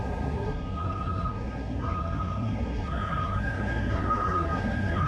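A vehicle's back-up alarm beeping about once a second, each beep a single steady tone, over a low engine rumble.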